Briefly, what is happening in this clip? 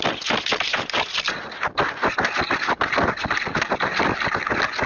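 Audio from a camera riding on a G72-powered model rocket.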